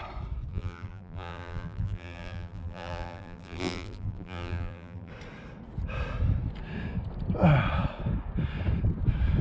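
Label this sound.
breathing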